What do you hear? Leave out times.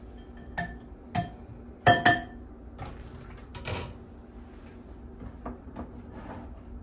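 Metal tongs clinking against an air fryer basket and dishes as pieces of chicken are lifted out and set down: scattered sharp clinks.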